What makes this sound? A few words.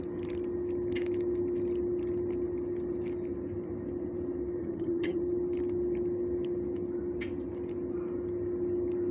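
machine hum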